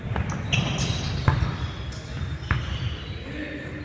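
A basketball striking the hardwood gym floor a few separate times, echoing in a large hall, with players' voices.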